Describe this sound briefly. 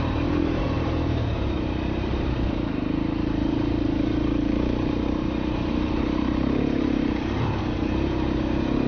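Dirt bike engine running as the bike is ridden, its note rising and falling with the throttle.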